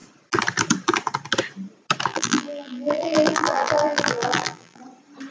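Computer keyboard typing: quick runs of keystrokes in about three bursts, with short pauses between them.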